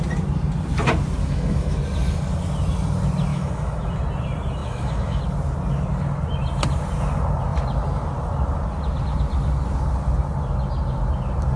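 Low, steady rumble on the phone's microphone with a few faint clicks and taps, as the phone is held and shifted against a door's glass pane.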